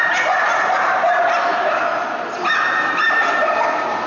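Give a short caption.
Dogs whining and yelping in long, high, drawn-out cries, one after another, echoing around a large hall.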